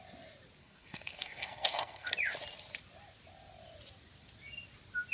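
Stiff cut strips of tie-down strap clicking and rustling as they are pressed down into a mould, a few sharp clicks between about a half and two and a half seconds in. Birds chirp faintly in the background.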